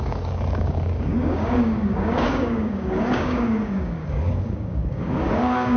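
V8 sports car engines: a low idle rumble, then a series of short revving blips that rise and fall in pitch, the last one near the end the loudest.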